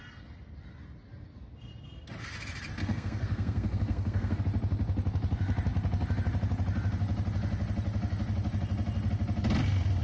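Motorcycle engine idling steadily with an even pulse, coming in about two seconds in after a quieter stretch.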